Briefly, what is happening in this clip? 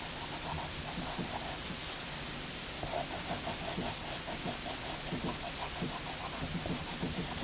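Pencil shading on paper.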